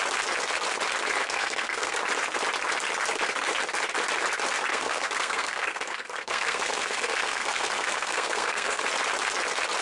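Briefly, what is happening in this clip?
Dense, steady applause, the sound of many hands clapping at once.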